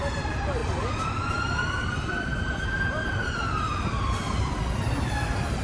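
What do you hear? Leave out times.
An emergency vehicle's siren passing along a city street, heard over steady traffic rumble.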